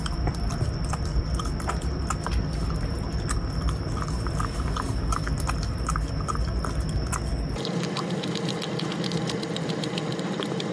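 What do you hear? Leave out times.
A Shiba Inu eating from a ceramic bowl, faint, with many small wet chewing and licking clicks as it crunches its food.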